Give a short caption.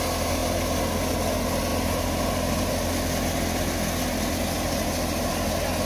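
Tractor-driven wheat thresher running steadily at working speed, powered by a Massey Ferguson 385's diesel engine: a low, even engine drone under the machine's steady running noise.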